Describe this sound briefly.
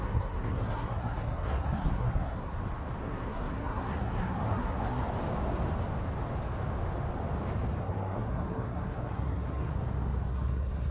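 Steady road-vehicle noise, a continuous low rumble.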